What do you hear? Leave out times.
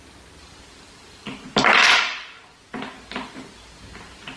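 Wooden Jenga blocks knocking as they are set down and stacked on a tower on a table: scattered sharp taps.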